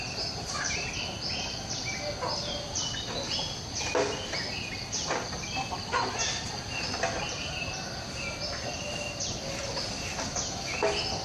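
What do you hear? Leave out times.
Village morning ambience: many small birds chirping over a steady high-pitched drone.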